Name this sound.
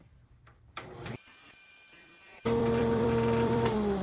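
jointer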